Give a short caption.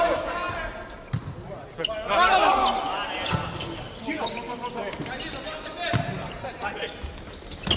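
Volleyball struck repeatedly in a rally.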